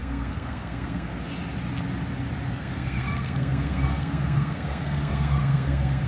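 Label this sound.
vehicle engine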